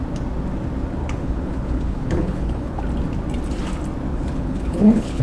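Hot water dripping and sloshing in a stainless steel pot as a chicken in a plastic shrink bag is moved around and ladled over to shrink the bag, with scattered light clicks of the ladle and bag against the pot.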